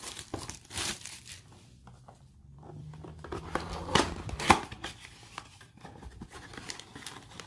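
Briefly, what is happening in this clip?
Hands tearing open a cardboard blaster box of Panini Illusions football cards.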